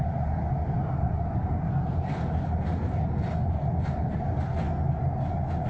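Airport shuttle train running through a tunnel, heard from inside the car: a steady low rumble with a faint held tone, and light irregular clicks from about two seconds in.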